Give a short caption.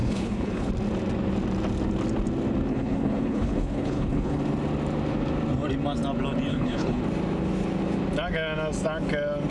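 BMW 525i E34's 2.5-litre 24-valve straight-six (M50B25TU) heard from inside the cabin under way, over tyre and road noise.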